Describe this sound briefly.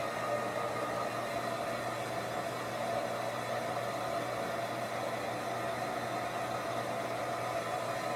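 Handheld hair dryer running steadily: a constant rush of air over a low motor hum.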